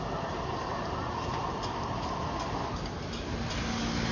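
Electric blender running with a drink in its jug, a steady motor whir that changes about two and a half seconds in.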